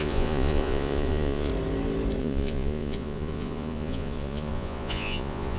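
Steady low hum of a motor vehicle engine running nearby, its tone easing off about halfway through, with light clinks of forks and spoons on plates now and then.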